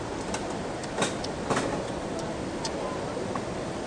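Steady rush of stream water, with a few scattered light clicks of chopsticks and tableware on the dishes.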